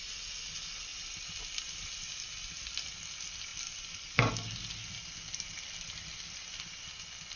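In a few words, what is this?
frying food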